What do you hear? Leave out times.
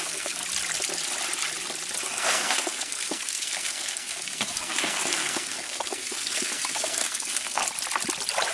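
Water gushing and splashing out of a plastic-lined outlet in a mud bank, carrying a mass of small puti fish, with many small splashes and patters in the flow.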